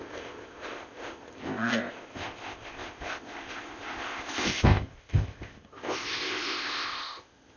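A large cardboard box being handled while it is unpacked: the cardboard rustles and scrapes as the outer sleeve is lifted off, with a heavy thump a little before halfway. Near the end foam packing blocks are pulled out, giving a steady rubbing sound for about a second and a half that stops abruptly.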